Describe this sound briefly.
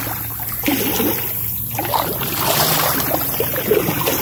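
Kayak paddle strokes.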